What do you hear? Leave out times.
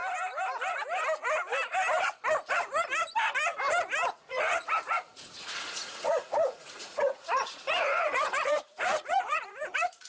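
A pack of West Siberian Laika puppies yelping and barking together behind a wire kennel fence, many high yips and barks overlapping in a continuous chorus with a few brief breaks.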